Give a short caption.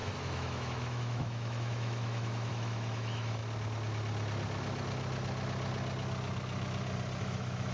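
Toyota 4A-GE 20-valve Blacktop 1.6-litre four-cylinder engine starting after a couple of sharp clicks.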